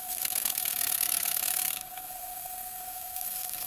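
Two-cylinder single-acting model steam engine running on compressed air, its exhaust a rapid hissing chuff. It starts about a third of a second in, stops at about two seconds, and starts up again near the end.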